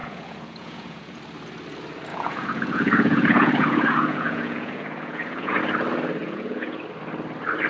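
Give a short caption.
The twin Pratt & Whitney R-2000 radial piston engines and propellers of a DHC-4 Caribou droning through low display passes, a steady multi-toned engine note.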